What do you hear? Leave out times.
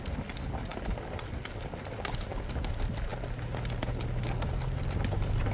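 Hoofbeats of a gaited mare on a dirt road, a quick, even run of light strikes, with birds calling in the background.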